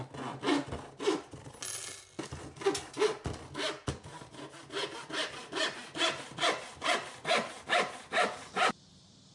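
Rhythmic rasping strokes, about two a second and quickening, that stop abruptly near the end. A faint steady high hiss follows.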